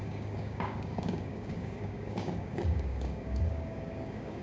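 A few faint plastic clicks and taps as the blade lid is screwed onto a personal blender's cup, with some dull low thumps around the middle.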